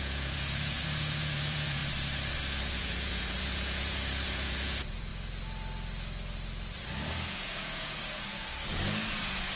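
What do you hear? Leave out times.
Audi 3.0-litre supercharged V6 running just after a B12 piston soak.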